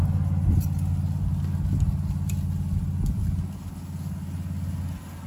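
A motor vehicle's engine idling with a steady low hum, which drops in level about four seconds in. A few faint light clicks sound over it.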